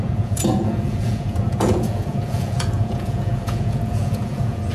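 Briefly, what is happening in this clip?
Knife and fish being handled on a plastic chopping board: a handful of short, sharp knocks and clicks as the halibut's head is cut free and lifted.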